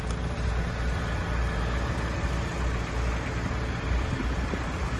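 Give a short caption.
Fordson N tractor's four-cylinder side-valve engine running steadily at low revs, a low, even rumble.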